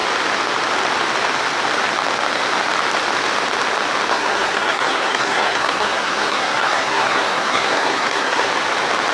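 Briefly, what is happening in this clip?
Steady hiss of rain falling.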